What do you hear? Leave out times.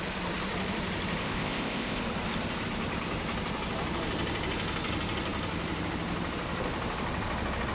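Motor vehicles wading through floodwater: an engine running under a steady wash of water, growing gradually louder as a bus approaches.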